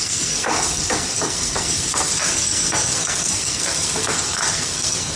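Zuru Robo Fish and knockoff robotic toy fish swimming in bathtub water, their flapping tails making small, irregular ticks and plips at the surface, about two a second, the loudest about half a second in.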